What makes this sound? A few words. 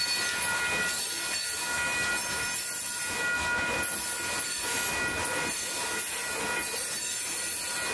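freight train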